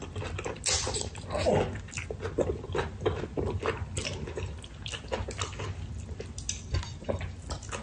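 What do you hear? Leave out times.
A person eating spicy ramen with chopsticks: mouth sounds of chewing.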